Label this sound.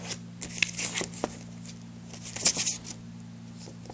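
paper rustling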